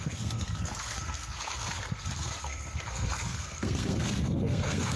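Shallow pond water swishing and trickling as a seine net is hauled through it by people wading. About four seconds in, a louder low rumble of wind and handling on the microphone comes in.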